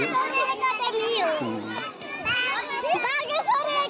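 Young children's voices: overlapping high-pitched chatter and calls of a group of children playing close by.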